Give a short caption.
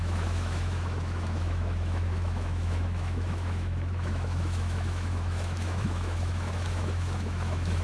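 Small motorboat's engine running steadily with a low, even hum, while water rushes along the hull as the boat moves.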